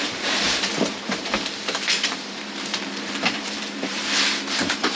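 Cardboard mattress box being handled and opened, and a rolled, plastic-wrapped foam mattress slid out of it: steady scratchy rustling and scraping of cardboard and plastic against a wooden platform, broken by scattered knocks, with a sharp knock at the very end.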